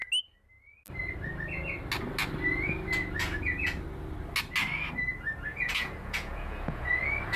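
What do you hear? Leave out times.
White-rumped shama singing.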